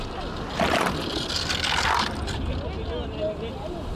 København, Denmark - Denmark, country of the bikes
During the rush hour, no need to search the cars, there's very few. In Copenhagen, the rush hour is simply a downpour of bikes. It's of course very pleasant. Sound of the bikes on a pedestian and cycling bridge.